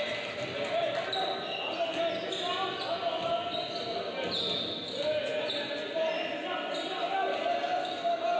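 Basketball game in a large echoing gym: the ball being dribbled on the hardwood court, sneakers squeaking, and players and spectators calling out throughout.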